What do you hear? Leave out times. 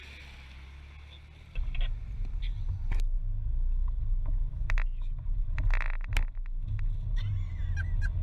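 A four-wheel drive's engine rumbling at low speed.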